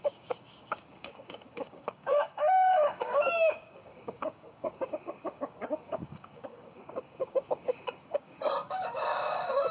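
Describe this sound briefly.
Young roosters clucking in quick runs of short notes.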